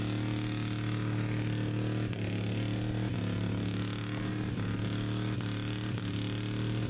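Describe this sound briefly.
Street stock mud bog pickup truck's engine running hard at fairly steady revs as it works through the mud pit.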